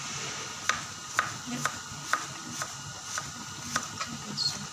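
Sumenep shallots deep-frying in a large aluminium wok of oil: a steady hiss with sharp, irregular pops about twice a second.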